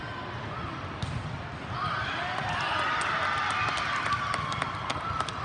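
Indoor volleyball court noise with voices calling; about one and a half seconds in, many voices break into loud shouting and cheering as the point is won, joined by a quick scatter of sharp claps.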